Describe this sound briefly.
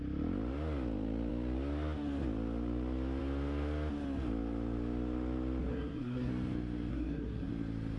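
Yamaha WR155's single-cylinder four-stroke engine breathing through an aftermarket RSS slip-on exhaust, revving hard under acceleration.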